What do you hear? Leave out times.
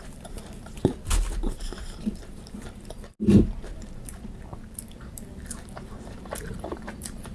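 A person chewing and eating close to the microphone: soft kadhi pakora and roti, with frequent short wet mouth clicks.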